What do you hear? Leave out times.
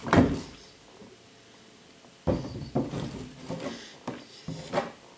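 Thumps, knocks and scrabbling on a wooden floor as a tabby kitten pounces and lands and a hand pats the boards. They come in bursts.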